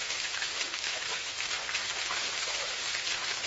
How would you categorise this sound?
Sound effects > Natural elements and explosions